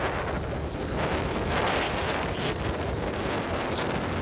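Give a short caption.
Wind buffeting a phone microphone on a moving motorcycle, coming in gusts, with the motorcycle's engine running underneath.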